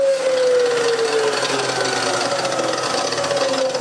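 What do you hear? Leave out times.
INGCO 2350W abrasive cut-off saw motor switched on and running with no load: a quick rising whine as the 14-inch disc spins up.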